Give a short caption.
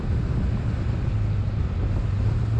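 Fishing boat running under its outboard motor, a steady low engine drone mixed with wind buffeting the microphone and water rushing along the hull.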